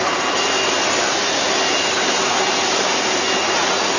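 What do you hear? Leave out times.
CNC band saw running steadily while it cuts wooden chair-leg blanks fed on its automatic carriage.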